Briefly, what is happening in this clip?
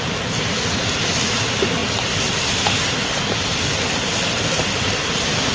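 Steady rushing of river water, with meat and vegetables sizzling in a sac pan over a wood fire.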